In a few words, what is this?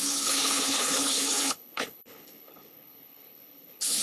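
power drill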